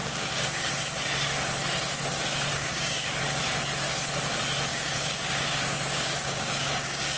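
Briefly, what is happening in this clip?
A Case IH 956XL tractor's diesel engine running steadily while it drives a Criap Midi-Baler 85 baler-wrapper combination through a bale wrapping cycle.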